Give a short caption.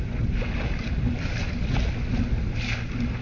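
Water rushing and splashing along the hull of a Bristol Channel Cutter sailing yacht under way.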